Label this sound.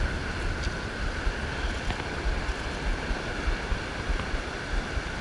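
sand scoop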